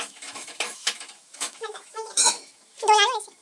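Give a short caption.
A steel ladle clinking and scraping against a steel kadai as food is stirred.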